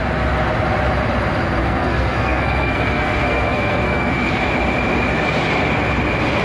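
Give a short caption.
Ezh-3 metro train standing at the platform, its equipment giving a steady hum.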